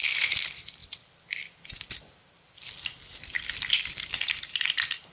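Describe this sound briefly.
Glitter, sequins and heart-shaped confetti being shaken and sprinkled from small containers onto clear slime in a glass dish: bursts of light rattling and crinkling with scattered taps, separated by quiet pauses.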